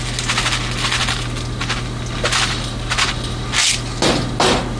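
Dry turtle food pellets rattling in a plastic canister as it is shaken out over the tank, in a run of quick rattles about half a second in and then five separate shakes, the loudest about three and a half seconds in. A steady low hum runs underneath.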